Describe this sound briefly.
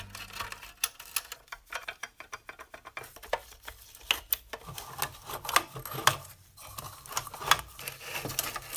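A rusty 1950s Joustra tin-plate toy road roller being handled, its loose metal parts and wheels clicking and rattling.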